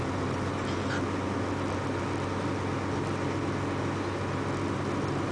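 Steady engine and road noise of a moving vehicle, a constant low hum that holds an even level throughout.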